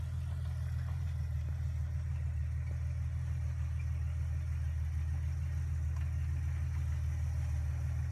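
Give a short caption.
Lifted Jeep Wrangler's engine running at a low, steady idle as it crawls slowly into a dug-out frame-twister pit.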